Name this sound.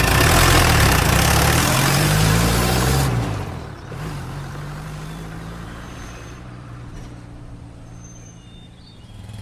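jeep engine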